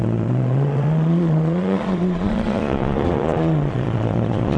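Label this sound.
vehicle engine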